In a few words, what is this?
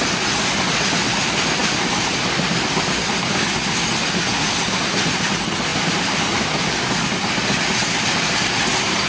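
freight train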